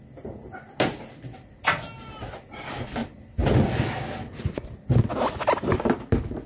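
Irregular clicks, knocks and rustling from hands handling equipment and the phone close to the microphone while a solar charge controller is mounted, with a brief high call about one and a half seconds in.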